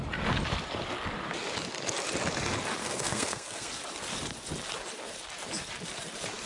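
Skis sliding and scraping through soft snow on a steep tree run, with scattered scrapes and brushes and wind rushing over the microphone. It is loudest for the first three seconds or so, then eases to a steadier hiss.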